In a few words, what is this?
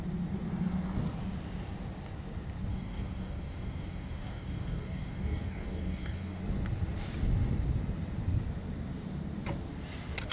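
traffic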